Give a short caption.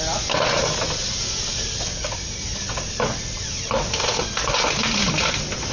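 Small metal-framed robot's electric motors and conveyor mechanism running, with a steady high hiss and several sharp clicks and knocks as its parts move.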